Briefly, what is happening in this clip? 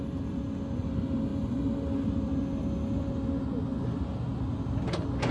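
JCB excavator's diesel engine running steadily under load, while its steel bucket scrapes and knocks against earth and broken rock as it cuts and smooths the slope. The knocks are sharp and scattered.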